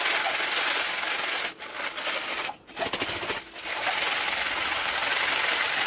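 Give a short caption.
Roasted mixed nuts rattling in a plastic colander as it is shaken to sift off their loosened skins, in runs broken by a few short pauses.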